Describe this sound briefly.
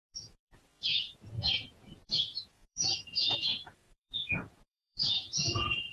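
Small birds chirping in a quick run of short, high calls, picked up faintly through a video-call microphone, with the sound gated to dead silence between chirps.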